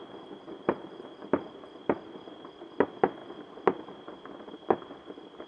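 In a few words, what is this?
fireworks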